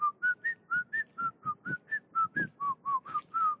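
A quick whistled tune of short staccato notes, about four a second, hopping up and down in pitch and stopping just before the end.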